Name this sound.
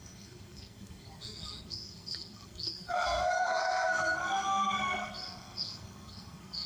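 rooster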